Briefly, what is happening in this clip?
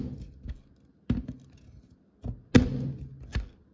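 Punch-down tool seating Ethernet cable wires into a patch panel's slots.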